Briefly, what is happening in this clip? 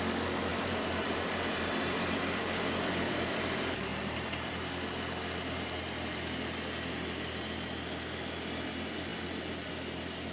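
1948 Ford 8N tractor's four-cylinder flathead engine running steadily while mowing, driving a PTO-powered finish mower.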